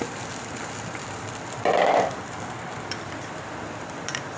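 Boiled mashed potatoes being tipped into a hot frying pan of oil and spices: one short loud scrape and thud about two seconds in, then a couple of light clicks.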